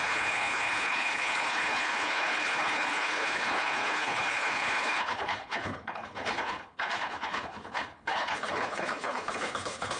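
Electric heat gun blowing steadily with a thin high whine while it softens old paint on a wooden door; it stops suddenly about five seconds in. Then a hand scraper rubs and scrapes at the painted door in uneven strokes.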